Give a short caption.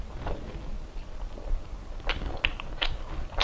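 Close-miked chewing of a soft ice cream bread bun.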